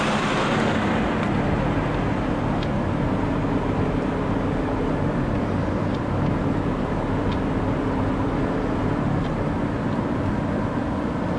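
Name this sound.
car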